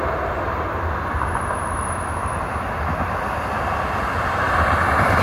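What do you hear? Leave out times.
Road vehicles driving past close by.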